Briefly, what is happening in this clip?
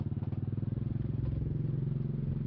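Motorbike engine running while riding.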